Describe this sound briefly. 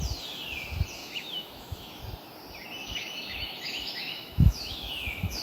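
Morning chorus of many birds calling and singing at once, full of quick downward-sweeping notes that overlap without pause.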